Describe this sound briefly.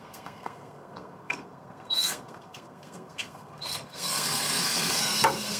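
Cordless drill driving screws back into a pickup's tailgate panel: a short burst of the motor.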